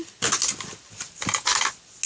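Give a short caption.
Irregular clicks and crackles of stiff plastic toy packaging being handled and pried open, with short quiet gaps between them.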